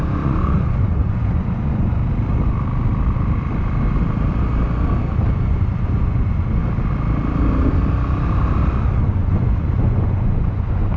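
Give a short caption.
Honda Clubman motorcycle's engine running as it is ridden along the road, with the engine note rising and falling a few times.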